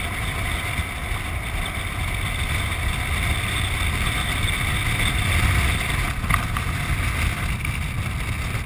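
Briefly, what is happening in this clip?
Land sailer rolling across a hard dry lake bed under sail: a steady low rumble of the wheels and wind on the mounted camera, with a constant hiss above it.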